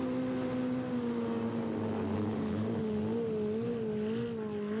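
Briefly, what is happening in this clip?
Formula Offroad buggy's engine run at full throttle as the buggy skims across water.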